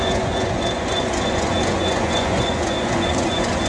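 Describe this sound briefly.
DRS Class 37 diesel locomotives' English Electric V12 engines running with their characteristic growl as the locomotives move off.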